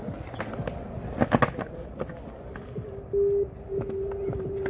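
Skateboard being worked through freestyle tricks on concrete: wheels rolling, with repeated knocks of the board and tail against the ground, loudest about one and a half seconds in. A steady held tone comes in over the last two seconds.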